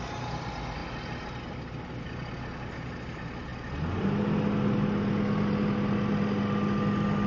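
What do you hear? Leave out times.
Heavy diesel engine idling.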